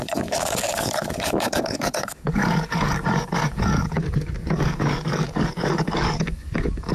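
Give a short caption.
Hand wire brush scrubbing rust off steel caravan wheel bolts, in several bouts of rapid scraping strokes with short pauses between them.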